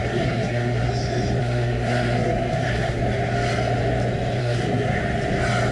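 A steady low hum that runs on without change.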